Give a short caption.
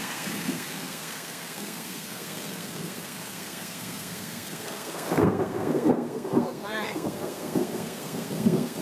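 Heavy rain pouring steadily.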